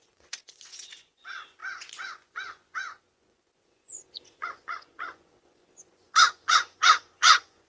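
Crows cawing in three quick bouts of harsh caws, the last bout the loudest, with a few short high chirps and a brief whistle from smaller birds late on.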